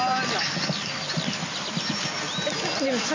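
Hoofbeats of a horse galloping on grass.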